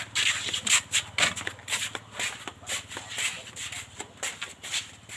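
Irregular knocks, clacks and scuffs of bricks and cement flowerpots being handled and set down, with footsteps in sandals on concrete, over a steady low hum.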